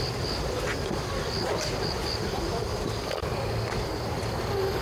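Insects singing in the trees: a steady high-pitched drone with runs of pulsed chirps, about four a second. A sharp click cuts across it about two-thirds of the way in.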